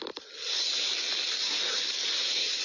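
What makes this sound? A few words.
dry leaves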